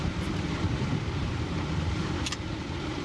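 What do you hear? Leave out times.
Motorboat engine running, with wind rushing over the camcorder microphone.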